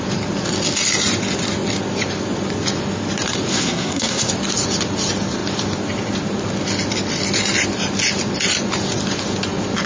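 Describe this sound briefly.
Small knife cutting and scraping a strip of dried ental (lontar palm leaf): brief crisp cuts at irregular intervals.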